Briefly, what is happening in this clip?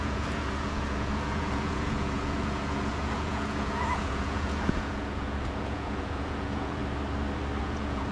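Newborn puppies giving a few faint high squeaks and whimpers over a steady low background hum.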